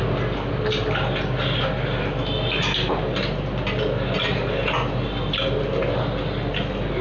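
Hands mixing and eating rice from steel plates: small wet squelches and scattered light clicks of fingers against the metal, over a steady low hum.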